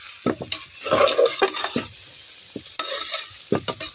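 A metal spatula stirs and scrapes chana dal (split chickpeas) roasting in oil in an aluminium pressure cooker. Irregular scrapes sound over a steady sizzle, and the dal is starting to stick to the bottom.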